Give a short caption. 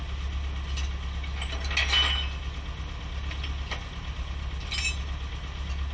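Heavy equipment engine idling steadily with a deep hum.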